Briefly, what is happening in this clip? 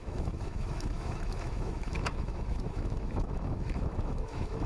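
Cyclocross bike ridden fast over grass and rough dirt, heard from a handlebar-mounted camera: a steady rumble of wind on the microphone and the bike rattling over the bumps, with scattered sharp clicks.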